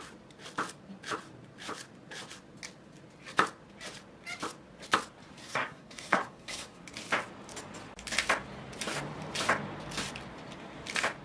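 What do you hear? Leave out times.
Kitchen knife chopping leeks on a wooden cutting board.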